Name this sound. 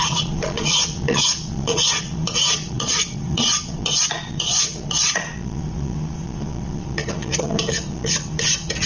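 mixing bowl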